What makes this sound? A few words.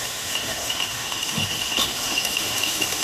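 water feature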